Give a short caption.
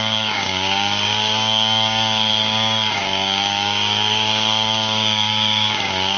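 Two-stroke chainsaw cutting a squared log lengthwise into lumber.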